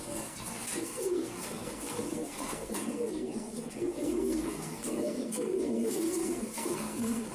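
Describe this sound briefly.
Domestic pigeons cooing over and over in low, repeated calls.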